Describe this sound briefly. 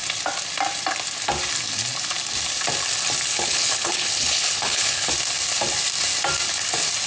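Chopped garlic and onion sizzling in hot olive oil in a stainless steel skillet, with a wooden spoon knocking and scraping against the pan as they are stirred.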